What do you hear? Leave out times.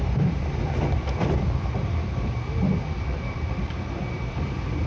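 Running noise inside the cabin of a Nankai 50000 series Rapi:t limited express travelling at speed.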